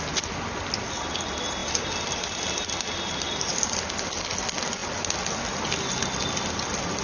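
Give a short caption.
Halved boiled eggs shallow-frying in oil in a pan: a steady crackling sizzle with many small spattering pops.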